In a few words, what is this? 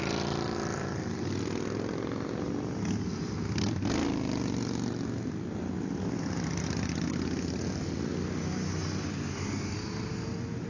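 motorcycle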